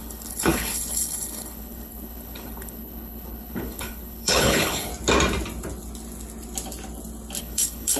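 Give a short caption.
A spatula scraping and knocking against a frying pan as a cooked egg is lifted out, and the pan being moved off the stove. There are a few sharp clanks.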